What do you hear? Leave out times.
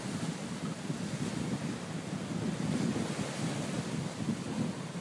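Wind buffeting the microphone over small waves breaking and washing along the shore, rising and falling in gusts.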